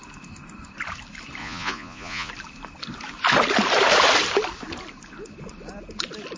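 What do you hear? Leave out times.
Water splashing at the surface: a few small splashes.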